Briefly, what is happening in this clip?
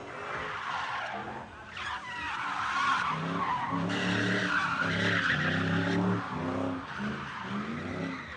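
BMW E30 drift cars drifting: engines revved hard with pitch rising and falling on the throttle, over long tyre squeal.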